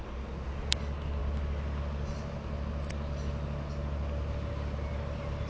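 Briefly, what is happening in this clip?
Passing river excursion ship's engine giving a steady low drone.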